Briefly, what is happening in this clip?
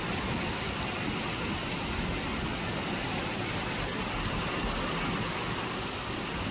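Thunderstorm rain pouring steadily, with wind rumbling on the microphone.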